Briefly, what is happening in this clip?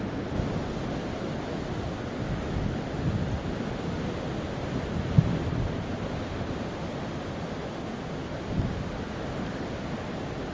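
Sea surf rushing and breaking over shore rocks: a steady wash of water.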